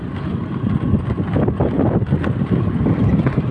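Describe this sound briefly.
A Suzuki Access 125 scooter's small single-cylinder four-stroke engine runs as it rides over a rough gravel track, with frequent short knocks and rattles from the bumps.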